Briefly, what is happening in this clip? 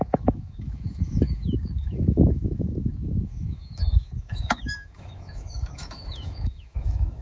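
A team of two Belgian mules walking as they pull a horse-drawn plow through garden soil, with hoof steps and scattered knocks and clinks from the harness and plow.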